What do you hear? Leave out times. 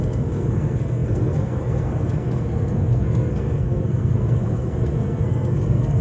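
Steady rumble of a VIA Rail passenger train running at speed, heard inside the coach: wheels on rail with a low, even drone.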